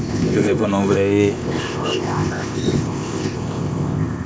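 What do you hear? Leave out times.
Road traffic heard from a moving vehicle, with steady engine and road noise and vehicle horns honking.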